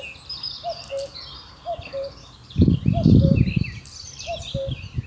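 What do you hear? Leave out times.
Woodland birds singing and chirping, with a low two-note call.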